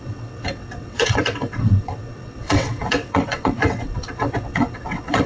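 Light metallic clicks and taps as a sheet-metal cover with bendable tabs is handled and fitted against the chassis of an 8-track player: a few scattered clicks at first, then a quick irregular run of clicks from about two and a half seconds in.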